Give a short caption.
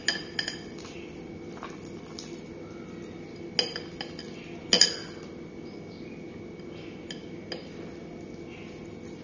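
A hand mashing soft food in milk in a glass bowl.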